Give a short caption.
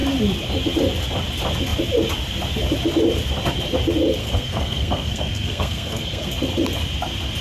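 Racing pigeons cooing over and over, the low rolling coos of cock birds courting hens in the loft.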